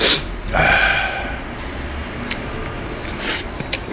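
A person eating: a sharp breath and a brief wordless vocal sound in the first second and a half, then a few light clicks of a spoon against a bowl.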